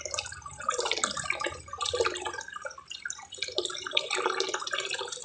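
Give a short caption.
Water pouring from a spillway into a koi pond, a steady splashing and trickling.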